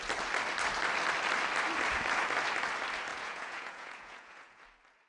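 Audience applauding after a speech, fading out over the last few seconds and gone shortly before the end.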